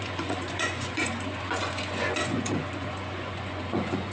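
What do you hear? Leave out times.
Stuffed bitter gourd frying in oil in a nonstick pan, a faint sizzle under a steady low hum. A spatula scrapes and taps against the pan several times as the gourd is turned.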